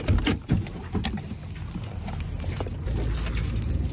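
Metal jingling and clinking from a dog's collar and leash hardware as the dog is walked on a rope leash, loudest in the first second or so. A steady low rumble runs underneath and grows louder about three seconds in.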